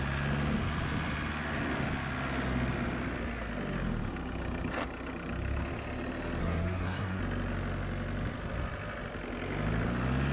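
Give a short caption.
Homemade 4x4 tractor's engine running as the tractor drives, its speed rising and falling a few times, with a thin high whine that rises and falls too.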